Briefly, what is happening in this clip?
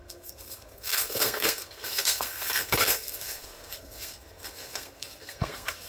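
A cardboard album and its paper photobook being handled: rustling, sliding and scraping as it is turned over and opened.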